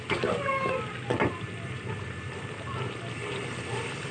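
A spoon stirring beef, tomatoes and freshly added yogurt in a cooking pot, knocking and scraping against the pot a few times in the first second and a half, the loudest knock about one and a half seconds in. After that comes a steady, low sizzle of the wet masala frying.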